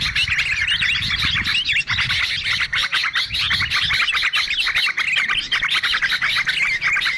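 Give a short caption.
Dense, unbroken chorus of overlapping bulbul calls and chatter: yellow-vented bulbuls (trucukan) and sooty-headed bulbuls (kutilang) calling at once at a steady level.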